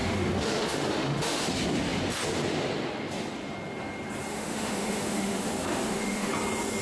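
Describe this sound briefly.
Forge shop machinery running steadily.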